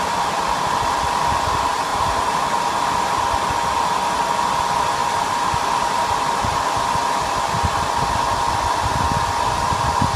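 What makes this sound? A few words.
hair dryer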